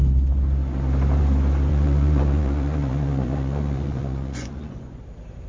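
Off-road vehicle's engine running low and steady while driving slowly up a rough, narrow track, with road noise over it. There is a short sharp click near the end, and the sound fades away.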